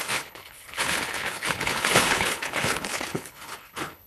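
Clear plastic garment bags crinkling and rustling as they are handled and lifted out of a cardboard box, in irregular stretches that die away just before the end.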